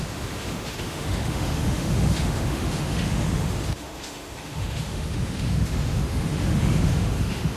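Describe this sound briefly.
Steady rain with low rolling thunder that swells and fades, with scattered sharp drip-like ticks.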